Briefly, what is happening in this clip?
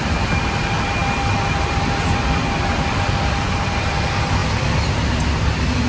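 Open-top double-decker tour bus driving through city traffic: a steady low engine and road rumble, with a faint whine that comes and goes.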